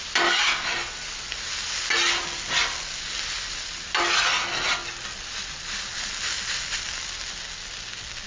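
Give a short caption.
Shredded hash browns sizzling on the hot steel top of a Blackstone griddle.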